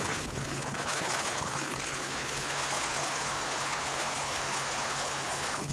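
Outboard motor running steadily as a fishing boat travels at speed, with a steady low hum under loud rushing wind and water.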